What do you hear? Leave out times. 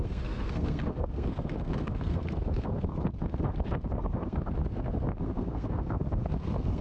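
Wind rushing over the camera microphone as a mountain bike rolls down a rough dirt trail, with constant knocks and rattles from the bike over bumps.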